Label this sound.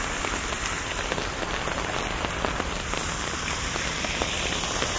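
rain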